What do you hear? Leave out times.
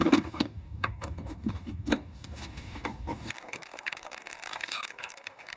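Adjustable wrench clicking and knocking against a hood strut's lower mounting bolt as the crusty bolt is turned out, many short metallic clicks in a row.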